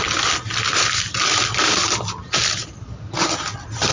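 Newspaper rustling and crinkling in irregular bursts as sheets are spread and pressed flat to line the bottom of a plastic basket, with a short lull about three seconds in.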